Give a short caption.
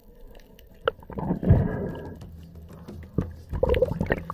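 Water gurgling and sloshing around a spearfisher's action camera.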